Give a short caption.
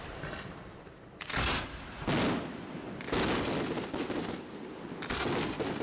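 Aerial fireworks display: a rapid series of shell bursts going off as sharp bangs, with crackling between them.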